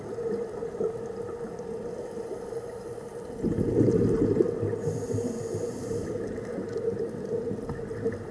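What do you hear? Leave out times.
Underwater sound picked up through a camera housing: a steady low hum.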